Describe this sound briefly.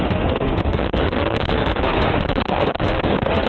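Motorcycle underway on the open road: wind rushing over the microphone mixed with the engine's steady running, with no gear changes or sudden events.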